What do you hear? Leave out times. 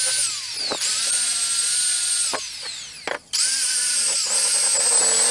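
Small electric angle grinder with a buffing pad, running at speed and polishing an aluminium scooter crankcase cover; its high whine dips in pitch each time it is pressed onto the metal.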